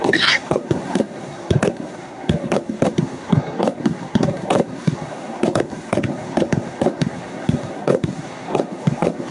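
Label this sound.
fireworks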